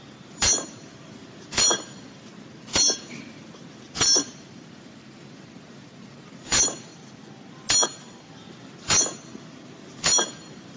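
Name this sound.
hammer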